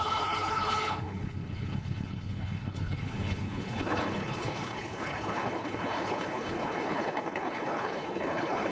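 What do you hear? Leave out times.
Diesel-hauled passenger train passing close by.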